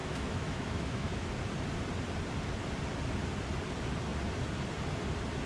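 Steady rushing of a wide, fast-flowing river, its noise even and weighted to the low end.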